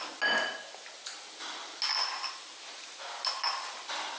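A small metal spoon clinking against a white ceramic salt jar as salt is scooped out: a sharp clink about half a second in, then fainter clinks around two seconds and three and a half seconds in, each with a short high ring.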